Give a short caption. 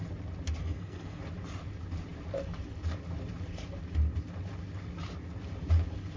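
A drum concrete mixer's motor running with a steady low drone, while shovels scrape and crunch into gravel and sand in short, irregular strokes.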